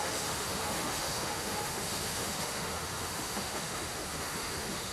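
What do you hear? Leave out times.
Passenger train passing.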